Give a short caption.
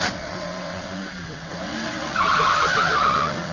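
Kia and Land Rover engines revving hard, rising and falling.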